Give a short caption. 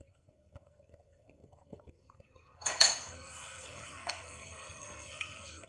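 A metal spoon clinking against a small glass bowl while soy sauce is measured out by the spoonful.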